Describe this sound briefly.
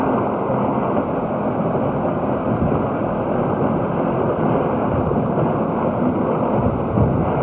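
Engine and road noise of a moving vehicle heard from inside the cab: a steady rumble.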